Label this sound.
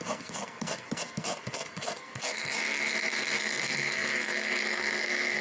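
pen on paper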